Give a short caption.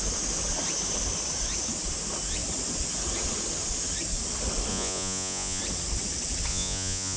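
Steady high-pitched chorus of insects, the loudest sound throughout, over the low rumble of a bicycle rolling along a paved path in the wind, with a few faint clicks.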